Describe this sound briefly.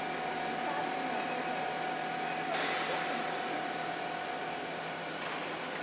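Automatic GTAW (TIG) welding of carbon steel pipe: a steady arc hiss over the welding station's machine hum.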